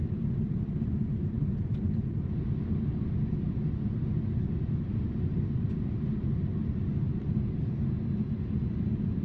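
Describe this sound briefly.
Steady low rumble of jet engine and airflow noise inside an airliner cabin in flight.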